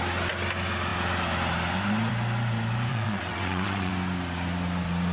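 Lamborghini Aventador's V12 engine idling at walking pace, with a short rise in revs held for about a second midway before settling back to idle. A sharp click sounds about half a second in.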